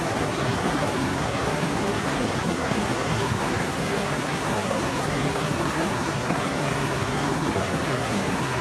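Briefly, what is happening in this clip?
San Marcos River water rushing over a low rock-ledge waterfall and churning into white water below: a steady, even rush with no let-up.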